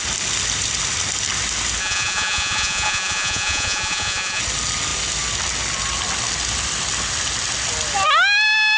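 Splash pad ground jet spraying water onto wet pavement with a steady hiss. Near the end, a loud, high-pitched shriek about a second long as someone gets splashed.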